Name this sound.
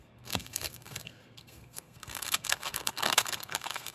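card pack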